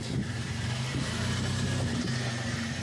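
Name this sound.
SUV engine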